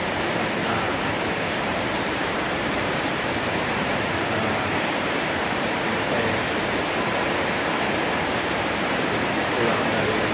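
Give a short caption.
Heavy rain pouring steadily onto corrugated metal roofs, a dense, even hiss that holds without a break.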